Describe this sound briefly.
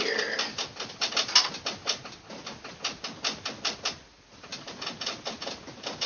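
Bristle paintbrush dabbing oil paint onto a stretched canvas.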